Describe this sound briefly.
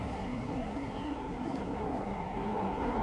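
Stockholm metro train running, heard from inside the passenger car: a steady rumble of wheels on rail.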